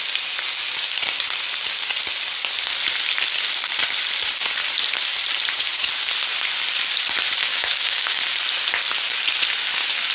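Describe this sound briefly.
An egg frying in a hot pan: a steady sizzle with frequent sharp crackles and pops.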